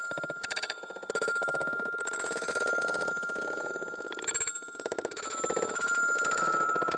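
Glass marbles rolling and clattering down the wavy wooden groove of a HABA marble run in a fast, dense rattle, over a steady high metallic ringing from the run's metal sound bars.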